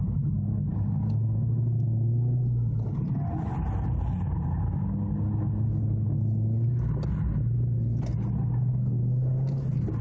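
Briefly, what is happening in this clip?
2013 Ford Focus SE's four-cylinder engine with an aftermarket 2.5-inch catback exhaust, heard from inside the cabin while it is driven hard through an autocross course.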